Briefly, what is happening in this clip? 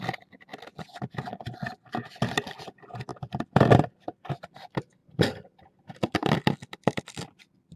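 A kitten scratching and rustling at a fabric-and-mesh play tunnel.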